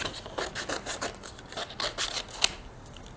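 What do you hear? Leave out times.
Small craft scissors snipping through cardstock, cutting out a stamped rose shape in many short, irregular snips.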